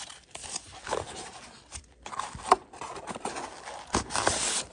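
Paper rustling and crinkling as boxed jewelry is handled, with a few light knocks.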